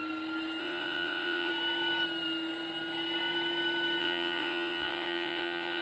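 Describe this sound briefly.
Electric meat grinder running, its motor giving a steady whining hum as garlic is fed through; the pitch sags slightly and recovers under the changing load.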